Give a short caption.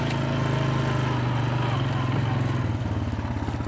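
ATV engine running as it is ridden along a dirt trail.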